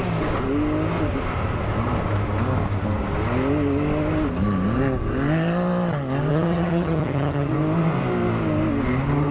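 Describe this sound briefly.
Can-Am Maverick X3's turbocharged three-cylinder engine heard from inside the cab, its pitch rising and falling again and again as the throttle is worked at speed.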